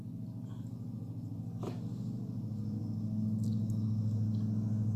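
A steady low hum that grows gradually louder, with a single short click about two seconds in.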